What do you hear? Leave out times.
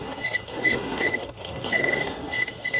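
A handheld metal-detecting pinpointer beeping as its tip is worked through loose soil. Its high, steady tone comes in uneven bursts, some short and some drawn out, as the probe passes over and close to a small metal target.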